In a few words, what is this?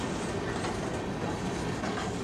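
freight train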